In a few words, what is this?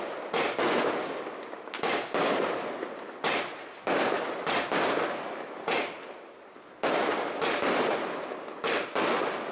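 firework cake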